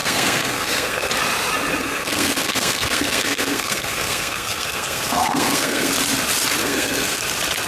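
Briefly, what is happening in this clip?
Rustling of leaf litter on the forest floor as leaves are moved aside by hand.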